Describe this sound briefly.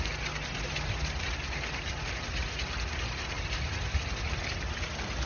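A steady low hum with a hiss over it, machine-like.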